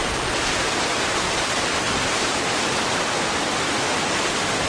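Steady, even hiss of outdoor background noise with no distinct sounds in it.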